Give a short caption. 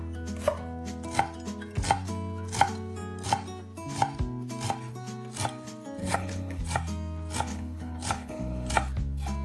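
Knife chopping food on a cutting board.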